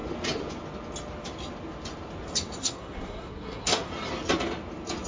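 Scattered light clicks and knocks of kitchen items being handled, with the sharpest click about four seconds in as a hand works at a countertop toaster oven.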